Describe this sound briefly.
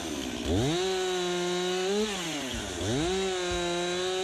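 Stihl MS 261 two-stroke chainsaw cutting through the limbs of a downed tree.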